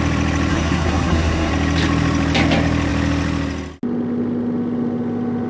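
Tractor engine running steadily, cutting off suddenly about three and a half seconds in and giving way to a different, quieter steady hum.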